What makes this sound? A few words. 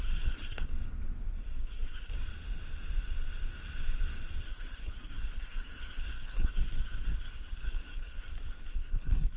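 wind noise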